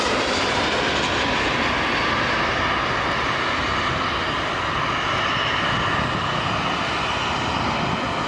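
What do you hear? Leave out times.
Jet airliner engines.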